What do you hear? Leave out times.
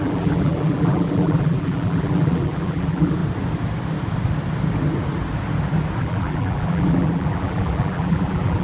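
Tow truck engine running steadily with a low rumble.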